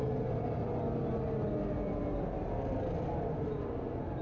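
Volvo B7TL double-decker bus's six-cylinder diesel engine and drivetrain running, heard from inside the lower deck, with a steady drone whose tone falls gradually over the first few seconds.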